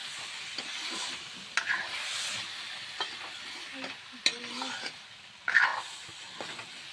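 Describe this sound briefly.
Potato and onion curry sizzling in a metal wok while it is stirred with a metal ladle.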